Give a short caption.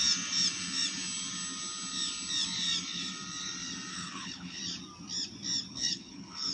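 Radio-controlled model airplane's motor whining.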